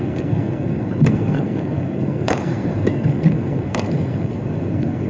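Badminton rally: rackets striking a shuttlecock, about five sharp hits roughly a second and a half apart, over a steady low hall noise.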